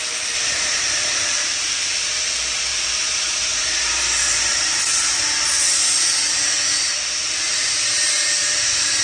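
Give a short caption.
Angle grinder with a cut-off disc running steadily, cutting into the rusty steel housing of a car's active-sound exhaust actuator.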